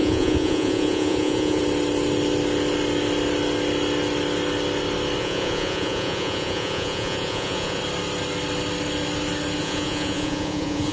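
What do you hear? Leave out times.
Small auto-feeding CNC wood-turning lathe running and cutting a wooden workpiece: a steady machine hum with several held mid-pitched tones under a hiss of cutting.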